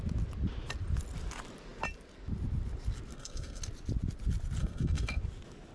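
A large knife chopping through a pineapple set on a rock, with two sharp metallic clinks about three seconds apart where the blade strikes the stone, among smaller knocks of handling. A low rumble of wind on the microphone runs underneath.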